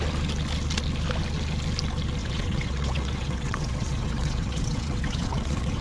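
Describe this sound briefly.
Water sloshing and trickling at a boat's stern as a hooked fish is worked toward a landing net, over the steady low hum of an outboard motor running at trolling speed.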